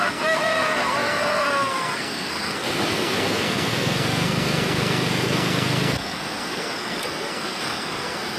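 A rooster crowing once: a few short rising notes and then a long held note that falls away. After it comes a loud, steady rushing noise with a low hum underneath, which cuts off abruptly about six seconds in.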